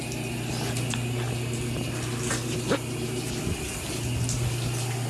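Shower running behind a curtain: a steady hiss of spraying water, with a steady low hum underneath and a few faint clicks.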